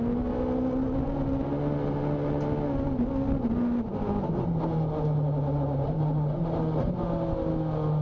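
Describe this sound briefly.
Rallycross car's engine heard from inside the cabin, running at high revs with the pitch wavering up and down as the driver works the throttle.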